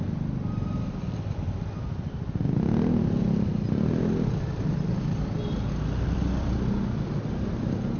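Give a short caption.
Motorcycle engine running under way in slow, close traffic, with the noise of surrounding vehicles.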